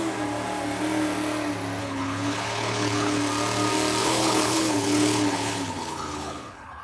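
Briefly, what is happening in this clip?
A 5500 lb street-modified pickup's engine running hard under load as it drags a weight-transfer pulling sled.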